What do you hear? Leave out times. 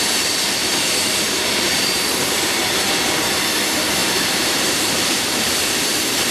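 Loaded freight cars of a rock train rolling through a curve, a steady rumble of steel wheels on rail with thin flange squeal.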